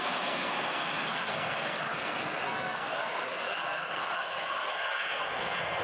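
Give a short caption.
Two Eurofighter Typhoons taking off in formation, their twin EJ200 turbofans in afterburner: loud, steady jet noise.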